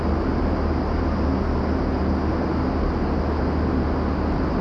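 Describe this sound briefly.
Indoor vertical wind tunnel running at flying speed: a steady, loud rush of fan-driven air over a low hum.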